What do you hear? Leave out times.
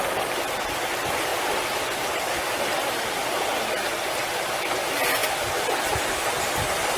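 Steady rush and hiss of water running along the hulls of a solar electric catamaran under way, with no engine sound.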